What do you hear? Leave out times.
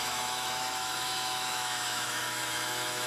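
Handheld leaf blower running steadily with an even, high whine, blowing dust and dirt off an elephant's hide.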